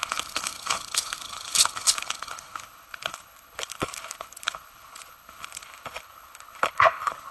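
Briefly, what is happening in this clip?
Dry firewood being chopped and snapped with a hatchet.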